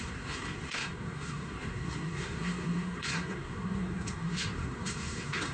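Cardboard and board packaging being handled, with one sharp knock about a second in, then a few softer taps and light rustling.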